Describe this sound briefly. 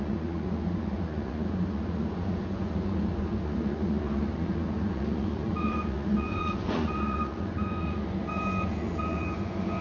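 Steady low hum of heavy port machinery.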